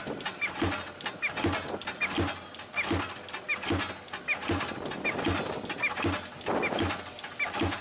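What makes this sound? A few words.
pick axe impact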